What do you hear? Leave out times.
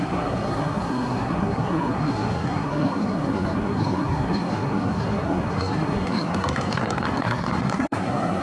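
Steady outdoor background noise, a low rumble that rises and falls slightly.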